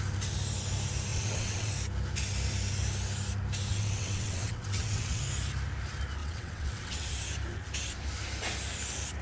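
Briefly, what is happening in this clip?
Aerosol spray paint can hissing in many short bursts, the nozzle pressed and released again and again, as paint goes onto a carved wooden bear. A steady low hum runs underneath.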